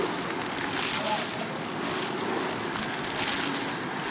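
Splash-pad fountain jets spraying water onto wet concrete: a steady hiss of falling water that swells louder about a second in and again around three and a half seconds in.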